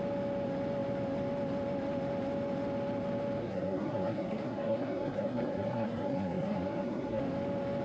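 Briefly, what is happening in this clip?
Caterpillar 140G motor grader's six-cylinder diesel running steadily under load as it drives along grading a dirt road, with a steady whine running through the engine sound.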